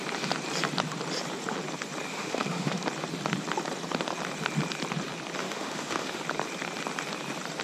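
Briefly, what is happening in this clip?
Steady patter of rain: many small drop hits close by, as on a rain jacket and boat.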